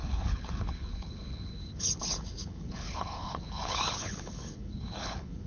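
A small electric RC rock crawler, an FMS FCX24 Power Wagon, whines in three short bursts as it creeps over rock, with tyres scraping. The longest burst, about three and a half seconds in, rises and falls in pitch. A steady low rumble runs underneath.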